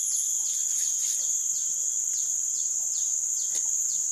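A steady high-pitched drone of insects, with a series of short falling chirps about twice a second over it.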